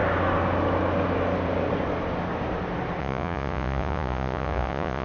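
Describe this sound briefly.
Train running.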